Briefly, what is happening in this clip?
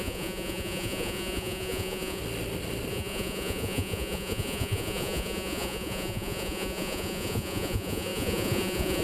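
BMW motorcycle's engine running at road speed, recorded from a camera mounted on the bike, mixed with wind rushing over the microphone.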